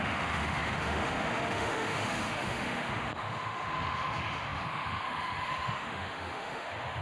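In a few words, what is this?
engine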